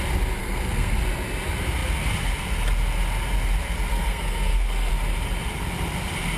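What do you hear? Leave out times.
Jump-plane engine and propeller drone inside the cabin with the door open, a steady low rumble.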